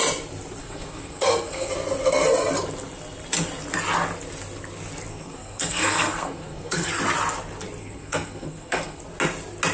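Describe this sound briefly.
A spatula stirring and scraping in a kadai of simmering vegetable curry, among clanks of cookware and an aluminium lid.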